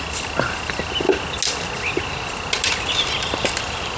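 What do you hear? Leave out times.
Scattered sharp clicks and taps of a fishing rod, reel and landing net being handled while a large carp is played at the bank, over a steady thin high-pitched tone.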